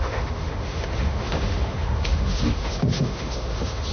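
A large dog drinking from a running garden hose, over a steady low rumble. One short loud sound about three seconds in.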